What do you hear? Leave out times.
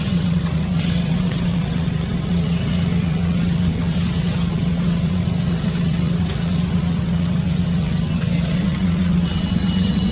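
A steady low mechanical hum, like a motor running.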